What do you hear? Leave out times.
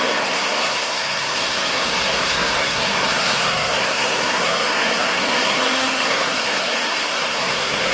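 Multi-trailer road train's wheels rolling through shallow floodwater over the road, a steady rush of splashing water with the truck's diesel engine running underneath.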